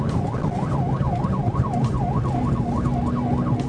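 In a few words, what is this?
police siren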